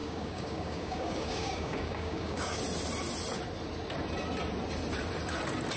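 Fritz Gross GS425 automatic circular sawing machine running through its cycle on tube stock, with a steady mechanical hum. About two and a half seconds in there is a second-long hiss, and after it come several metallic knocks and clanks, the sharpest near the end.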